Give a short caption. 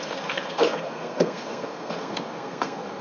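Kitchen handling sounds while milk is added to soda bread dough: scattered light knocks and clicks of a measuring jug and wooden spoon against a mixing bowl, with milk poured and dripping into the bowl.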